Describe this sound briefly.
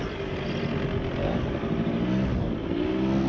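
Suzuki LT80 ATV's small two-stroke single-cylinder engine running, its pitch rising and falling repeatedly as the throttle is opened and eased off.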